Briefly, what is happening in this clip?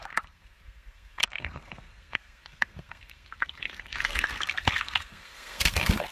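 Small shore waves washing over a camera at the waterline.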